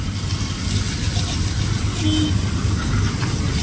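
Pressure washer running with a steady low hum, its water jet hissing as it sprays over a motorcycle engine's cylinder head to rinse it clean.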